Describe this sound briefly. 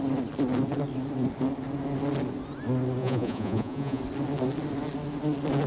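Buzzing of several male plasterer bees (Colletes) scrambling over a single female in a mating ball. It is the characteristic buzzing that goes with their mating, a hum that keeps shifting in pitch and strength.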